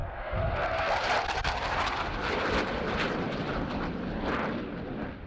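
Panavia Tornado GR4 jet passing low, its twin RB199 turbofans loud, with sharp crackling through the middle of the pass. The pitch slides down as it goes by, and the noise fades near the end.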